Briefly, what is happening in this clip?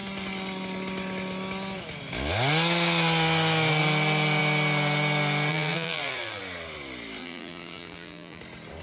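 Stihl MS 881 chainsaw, a large two-stroke, cutting through a felled tree trunk.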